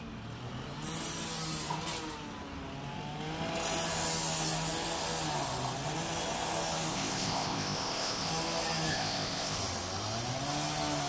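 Petrol-engined power saw cutting through a locked metal gate, the engine's pitch rising and dipping again and again as the blade bites, with a hissing cutting noise that grows louder about three and a half seconds in.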